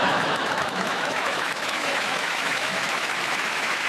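Studio audience applauding: dense, even clapping from many hands.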